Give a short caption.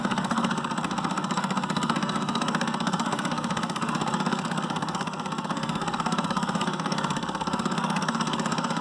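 Mamod toy live-steam traction engine running steadily, its single oscillating cylinder driving a model workshop's line shaft and grinding wheel by a belt.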